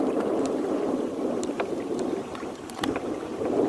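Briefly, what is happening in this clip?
Wind on the microphone and small choppy waves slapping and lapping against a kayak hull, with scattered small splashes.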